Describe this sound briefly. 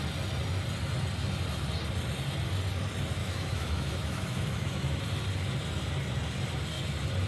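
Loud performance soundtrack played over a club sound system: a dense, steady rumbling drone with heavy bass.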